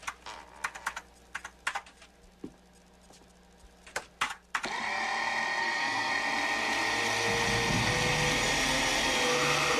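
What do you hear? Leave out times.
Scattered clicks and taps of small tools on a workbench.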